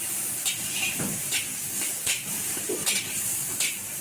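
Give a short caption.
Onion-and-spice masala frying with a steady sizzle in a large iron kadai, with an occasional single knock of the iron spatula.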